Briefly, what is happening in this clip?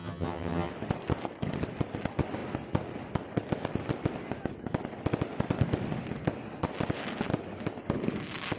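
Fireworks display: a dense, continuous run of bangs and crackling from aerial shells and firecrackers.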